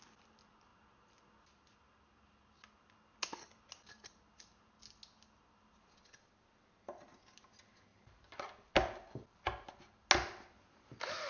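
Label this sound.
drill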